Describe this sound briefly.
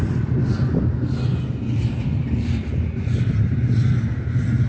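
Double-stack intermodal well cars of a freight train rolling slowly past.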